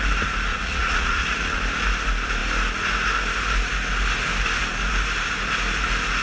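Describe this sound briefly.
Dirt bike running along a gravel track, heard from a helmet-mounted action camera: steady engine noise under a heavy low rumble of wind on the microphone.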